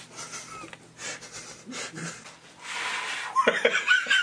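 Light handling clicks, then a long breathy hiss. About three and a half seconds in, a person bursts into laughter in quick breathy pulses.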